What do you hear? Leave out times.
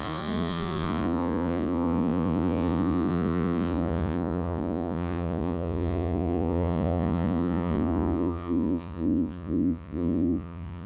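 Yamaha YZ125X two-stroke dirt bike engine revving up and easing off again and again as it is raced over rough ground, with clattering and scraping from the bike.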